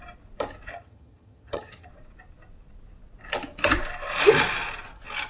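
Hand screwdriver driving a screw into the tail of a model airplane to fix its horizontal stabilizer: a few scattered clicks, then a busier stretch of clicking and scraping about four to five seconds in.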